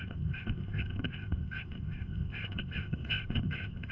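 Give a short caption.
Pedal go-kart rolling over tarmac: a steady rumble from its wheels on the asphalt, with rapid clicks and rattles from the kart's frame and drive throughout.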